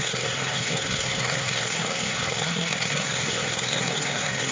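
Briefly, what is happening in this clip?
Evinrude Fisherman two-stroke outboard motor running steadily.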